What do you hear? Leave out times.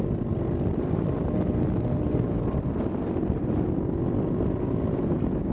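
A motor vehicle engine running loud and close, its pitch dipping and rising again several times.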